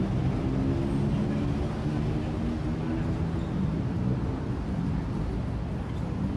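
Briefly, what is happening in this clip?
Steady city road-traffic rumble.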